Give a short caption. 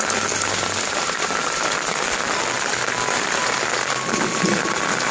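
Steady rain falling on clay-tile and thatched roofs and wet, puddled ground, with water running off the roof edges.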